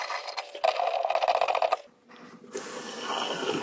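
Light metallic clicks and rattles from a bathroom sink pop-up drain's clevis strap and pivot rod being worked by hand, stopping about halfway. After a short silence, a faint steady hiss.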